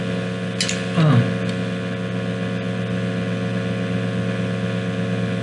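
A quick slurp of stew broth from a spoon about a second in, followed by a short, pleased, falling "oh", then a steady low hum of room noise while she chews.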